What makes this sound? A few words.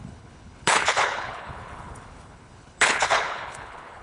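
pistol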